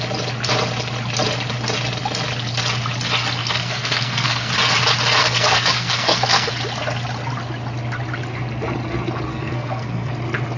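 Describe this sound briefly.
Flush-valve-fed wall-hung urinal, a Crane Sanitor, flushing.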